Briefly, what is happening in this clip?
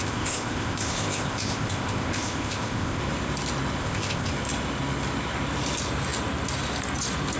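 Metal kitchen tongs clicking and scraping against a thin aluminium ramen pot as spaghetti is pushed down into the water. The clicks come in irregular clusters, over the steady low noise of the gas burner.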